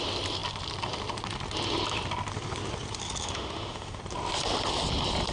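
Dry grass and brush crackling and rustling against clothing and gear, faint at first, then louder and busier from about four and a half seconds in as the body shifts.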